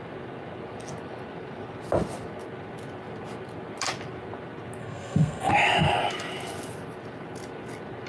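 Paper coffee cup set down on a hard tabletop with a sharp knock, then a lighter click about two seconds later. A short rasping sound follows about five and a half seconds in.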